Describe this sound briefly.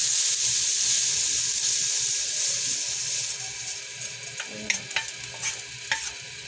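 Pork liver cubes sizzling in oil in a non-stick wok as a wooden spatula stirs them.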